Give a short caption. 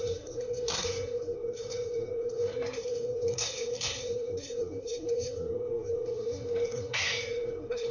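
A steady hum held on one pitch, with light knocks and clicks of items being handled on a lab bench: a few scattered ones.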